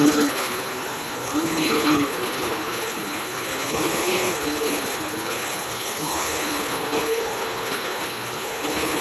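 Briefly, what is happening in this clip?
Bagless upright vacuum cleaner running on carpet, its motor pitch wavering up and down with each push-and-pull stroke, with a few sharp crunches of debris being sucked up.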